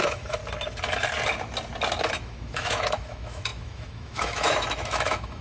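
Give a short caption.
Steel bolts and flange nuts clinking and rattling in a small plastic parts box as they are sorted through by hand, in short irregular clusters of clicks.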